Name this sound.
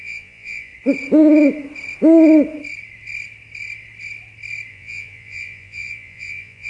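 owl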